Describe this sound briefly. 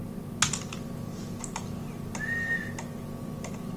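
Keystrokes on a computer keyboard: a scattered handful of separate, irregular clicks over a steady faint hum.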